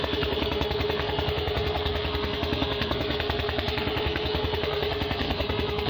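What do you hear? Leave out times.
Fishing boat's engine running steadily at an even speed, with a rapid regular beat and a constant hum.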